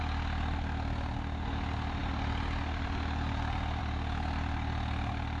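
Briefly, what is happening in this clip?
Swaraj 855 FE tractor's three-cylinder diesel engine running steadily during a round of field work, with an even, unchanging engine note.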